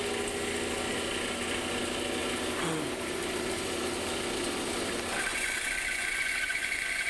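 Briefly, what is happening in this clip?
Bandsaw running while its blade rips lengthwise through a board guided along a fence, making the long side cuts of a notch.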